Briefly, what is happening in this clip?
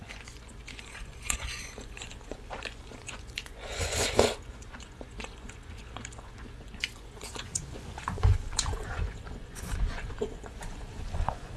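Close-miked chewing of tteokbokki (chewy rice cakes in sauce), with many small wet mouth clicks and a few louder bites along the way.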